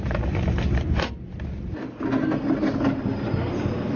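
Passenger train running, heard from inside the carriage as a steady low rumble, with a sharp click about a second in. Partway through it gives way to a lighter train ambience with steady tones as passengers move through the vestibule toward the door.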